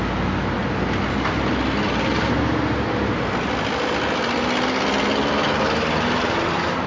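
Terex crawler excavator's diesel engine running steadily, with a hydraulic whine that rises and falls as the boom and sorting grab move.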